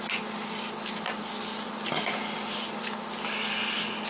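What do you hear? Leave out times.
Hands twisting the head off an aluminium Mag-Lite D-cell flashlight along its fine threads: scattered small clicks and soft rubbing of skin on metal. A steady low hum runs underneath.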